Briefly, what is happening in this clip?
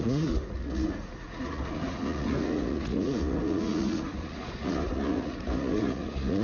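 Dirt bike engine running hard on a rough trail, heard from a camera on its handlebars, its pitch rising and falling again and again as the throttle is opened and closed.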